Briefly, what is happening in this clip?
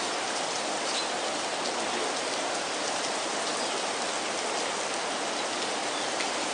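Steady rain falling, an even hiss sprinkled with small drop ticks.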